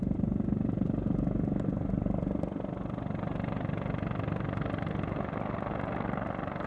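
CH-53 heavy-lift helicopter flying low past, its main rotor beating in a steady rapid thud over the turbine noise.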